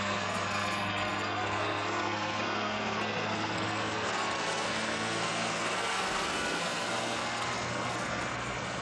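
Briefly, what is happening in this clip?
Many people talking at once over running vehicle engines and road traffic.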